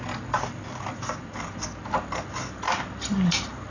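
Scissors snipping through a sheet of paper in short, irregular cuts, about nine sharp snips, with a louder click near the end.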